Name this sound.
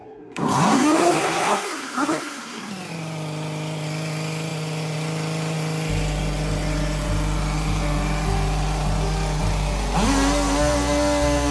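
chainsaw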